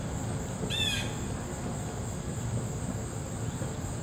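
A bird gives one short call about a second in, over a steady high-pitched insect drone in the woods.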